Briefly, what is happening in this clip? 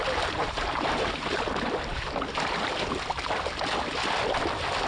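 Shallow, muddy paddy water splashing and sloshing under a person's feet and hands as he wades fast and grabs at a fish: continuous sloshing broken by sharper splashes.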